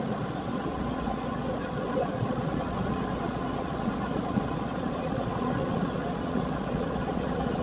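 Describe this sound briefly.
Steady, high-pitched, unbroken drone of forest insects.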